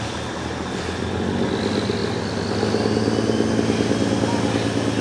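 Diesel engine of a large wooden Vietnamese trawler running with a steady drone. It grows louder over the first few seconds as it belches black exhaust smoke.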